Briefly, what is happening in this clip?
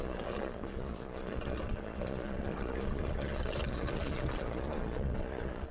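Mountain bike ridden over bare rock and a rough dirt trail.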